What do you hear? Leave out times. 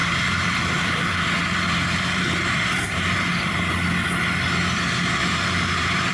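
John Deere 8600i self-propelled forage harvester running steadily: a deep engine hum under a constant high machine whine.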